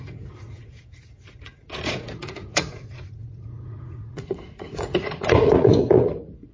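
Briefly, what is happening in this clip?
Metal clinks and knocks of a motorcycle's rear axle being worked loose and pulled out of the wheel hub.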